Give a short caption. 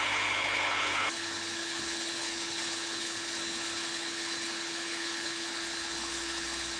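Wintech oscillating-blade foam profiler running steadily as it spiral-peels a foam block: a steady machine whine with a high tone and a low hum, and a motor tone rising and falling a few times.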